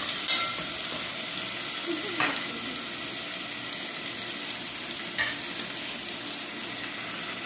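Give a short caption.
Sliced onions sizzling in hot oil in an aluminium pot, the sizzle easing slowly, as they are stirred with a wooden spatula, with scattered clicks against the pot.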